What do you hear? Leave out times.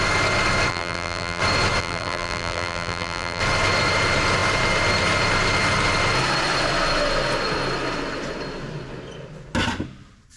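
Metal lathe running at high revs on a finishing cut, the tool turning a metal bar held in a four-jaw chuck, with a steady machine whine and hum.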